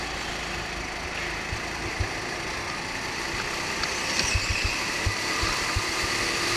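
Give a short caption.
Go-kart engine running under load as the kart laps the track, heard from onboard, its pitch rising and falling with the throttle through the corners.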